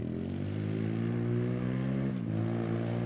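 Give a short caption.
Single-cylinder 125cc pit bike engine revving hard, its pitch climbing and dropping several times as it pulls away and fades into the distance.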